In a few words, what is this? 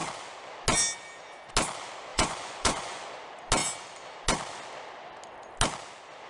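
pistol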